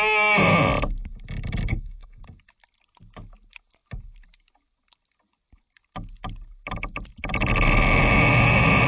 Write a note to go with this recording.
A rotten tree, creaking and squeaking from being moved by the wind. A slight rain is also heard falling on the tree's surface, but it all calms down towards the end. Recorded with 4 contact microphones and ZOOM H5.